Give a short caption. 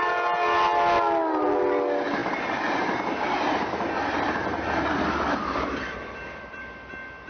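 Train horn at a level crossing.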